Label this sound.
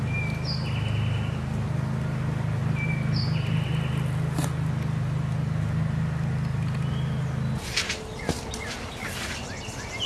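birds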